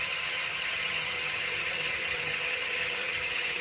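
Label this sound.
angle grinder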